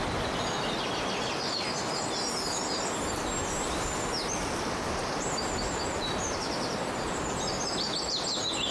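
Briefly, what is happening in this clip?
Small songbirds singing and chirping.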